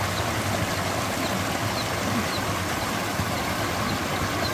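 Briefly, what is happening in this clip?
A small mountain spring trickling and splashing down over rocks into a shallow pool, a steady rush of water.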